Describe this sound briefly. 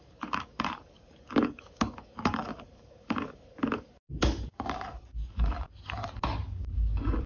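Close-miked eating sounds: a quick run of sharp bites and chewing clicks as someone chews a creamy white food.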